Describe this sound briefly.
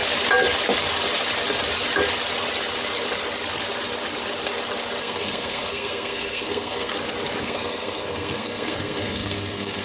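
Chopped onions, green chillies and cumin seeds sizzling steadily in ghee in a steel kadhai.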